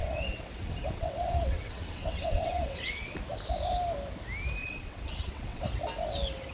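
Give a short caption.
Wild birds chirping with many short, quick calls.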